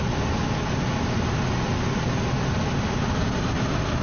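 Hyundai Sonata's air-conditioning blower running on maximum inside the cabin: a steady hiss of air at a constant level.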